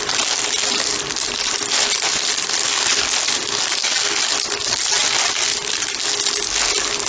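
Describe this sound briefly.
Plastic packaging of a diamond painting kit crinkling continuously as it is handled.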